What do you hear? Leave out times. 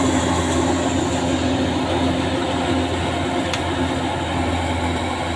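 Rice combine harvester running steadily while it cuts and threshes.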